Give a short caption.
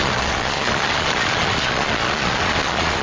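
Diesel locomotive engine running with a low steady hum as the locomotive rolls slowly past, over the rolling clatter of a freight train's cars going by on the next track. Now and then a wheel clicks sharply over a rail joint.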